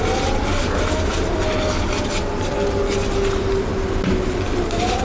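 Street dogs howling outside, several long howls that rise, hold and fall, overlapping at different pitches, over the soft crumbling of dry gray clay powder in the hands. A single sharp click about four seconds in is the loudest sound.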